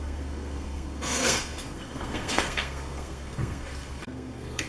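Handling noise from fingers working inside an opened laptop: a few brief scrapes and rustles, the loudest about a second in, and a couple of light clicks, over a low steady hum that cuts off about four seconds in.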